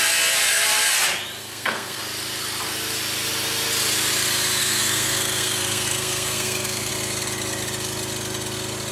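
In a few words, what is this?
angle grinder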